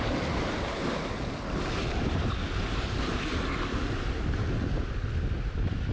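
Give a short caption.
Wind buffeting the microphone over sea surf washing against a seawall and its concrete tetrapods, a loud steady rush with a heavy low rumble.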